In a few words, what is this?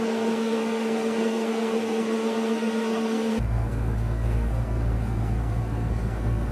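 machine hum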